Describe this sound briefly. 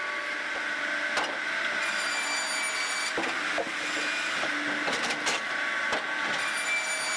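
Posch SpaltFix S-360 firewood processor running.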